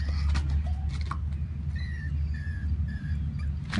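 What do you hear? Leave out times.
A small animal chirping.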